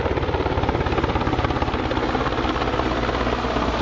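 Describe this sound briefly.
Helicopter in flight: a fast, even chop from the rotor blades over a steady rushing engine noise.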